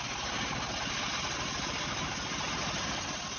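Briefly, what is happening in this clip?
Homemade band sawmill running and cutting lengthwise through a johar log: a steady, dense machine noise that changes character a few times as the cut goes on.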